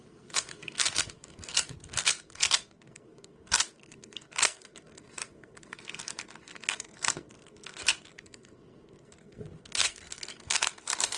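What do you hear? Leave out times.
Rapid plastic clicking and clacking of a YJ Sulong 3x3 speedcube's layers being turned during a speed solve, in quick flurries broken by short pauses.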